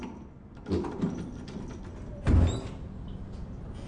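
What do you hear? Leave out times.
A heavy door: a few sharp knocks and clatter.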